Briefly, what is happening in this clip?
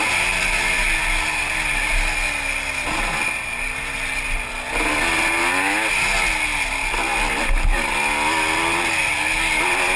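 Yamaha IT200 two-stroke dirt bike engine being ridden hard, its pitch rising and falling again and again with the throttle and gear changes.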